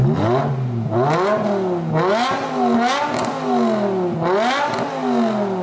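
BMW E60 M5's 5.0-litre V10 revved at standstill through an Eisenmann Race exhaust: a series of quick throttle blips, each climbing and falling back, with the typical V10 tone.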